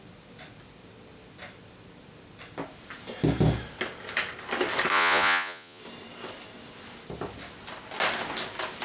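A hand fumbling with a motorcycle headset unit clipped to the side of a helmet: rustling, scraping and knocks against the helmet shell, loudest about halfway through, with more rustling near the end. Before that, faint ticks about once a second.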